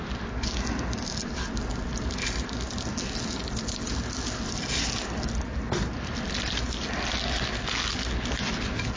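Plastic wrap crinkling and crackling as it is cut and peeled off parts, with many small ticks and one sharp click about five and a half seconds in.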